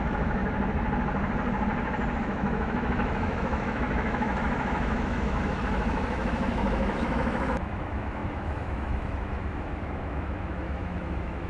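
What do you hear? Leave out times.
Steady low rumble and hiss of outdoor engine-like noise.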